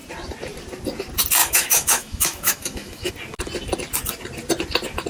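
Close-miked chewing of crispy samosa and raw green chilli: quick, sharp crunches and crackles, thickest about two seconds in.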